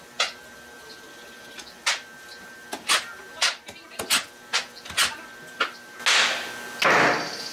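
Sharp clicks and light metal taps of bolts and tools being handled while the differential cover bolts come out. Two louder metal clanks follow, about six and seven seconds in; the second rings on with a high tone.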